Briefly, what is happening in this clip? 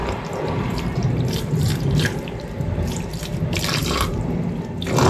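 Cold tap water running and splashing into a stainless-steel sink as chhena curds are rinsed by hand in a cloth-lined strainer, with irregular splashes as the curds are worked.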